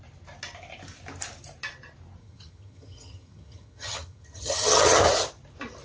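A child slurping instant ramen noodles off chopsticks: one loud slurp lasting about a second, a little past the middle, after a few faint clicks.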